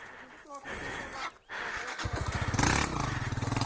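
Small motorcycle engine running low at first, then revving up about two seconds in and pulling hard, with a fast, even pulse, as the bike sets off over rough trail ground.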